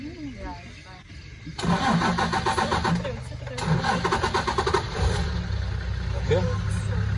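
A vehicle engine being started: the starter cranks in two bouts, the second about one and a half seconds in, then the engine catches and runs at a steady low idle.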